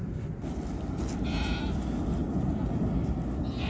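Livestock bleating twice, about one and a half seconds in and again near the end, over a steady low rumble.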